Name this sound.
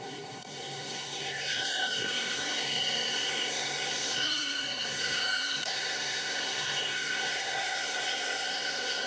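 router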